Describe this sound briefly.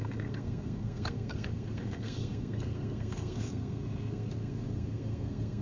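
A Mini Cooper's engine idling, a steady low hum heard inside the car's cabin.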